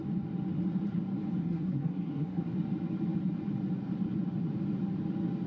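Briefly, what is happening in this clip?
Boeing 777-300ER cabin sound during a hard landing.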